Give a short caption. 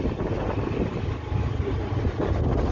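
Wind buffeting the microphone over the engine and road noise of a moving motor scooter, rising and falling in gusts.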